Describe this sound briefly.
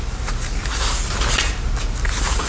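Pages of a large book being turned and smoothed by hand: scattered papery rustles and swishes, a few louder page turns among them, over a low steady hum.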